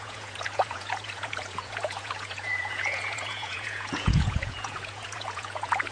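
Water trickling and bubbling, made of many small ticks over a steady low hum, with one low thump about four seconds in.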